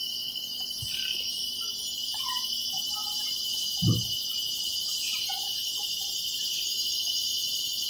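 Steady high-pitched chirring of crickets, with a single soft thump about four seconds in.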